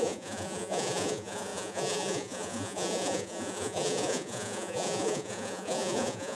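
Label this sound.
group chant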